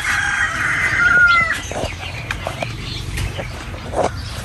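A rooster crowing faintly: one long crow of nearly two seconds, then only a few faint scattered ticks.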